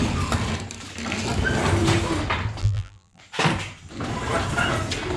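Sears Craftsman chain-drive garage door opener running as the door closes, with a steady motor hum. The motor stops about two and a half seconds in, at its close limit, and a short knock follows.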